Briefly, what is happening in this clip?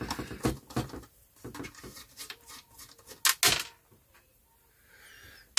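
Scattered small metallic clicks, taps and clunks from the painted sheet-metal cabinet of a 1940s Motorola table radio and its screws being handled and worked on.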